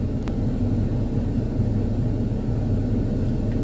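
Car engine idling, heard from inside the cabin as a steady low hum, with one faint click about half a second in.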